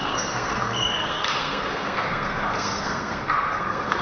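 Table tennis rally: the ball clicks off the rackets and the table at irregular intervals, with a few short high squeaks.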